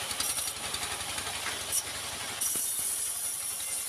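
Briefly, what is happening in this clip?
Sawmill band saw running steadily, with a louder, hissing cut each time a log is pushed through the blade, several times over.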